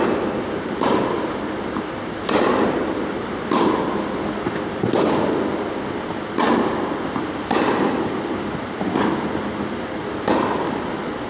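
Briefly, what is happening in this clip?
Tennis rally.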